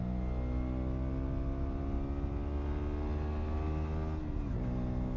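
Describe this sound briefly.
KTM Duke 125's single-cylinder four-stroke engine through a Mivv GP Pro aftermarket exhaust, pulling under acceleration. The revs climb.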